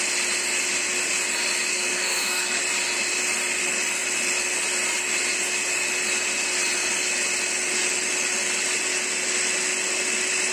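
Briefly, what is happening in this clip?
Table saw running steadily with a constant whine.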